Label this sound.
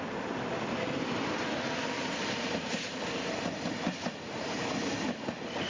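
train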